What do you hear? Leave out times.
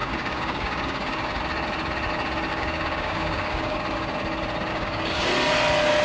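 Electric swingblade sawmill's circular blade running and cutting through a gum log: a steady motor-and-blade whine over a rough sawing hiss.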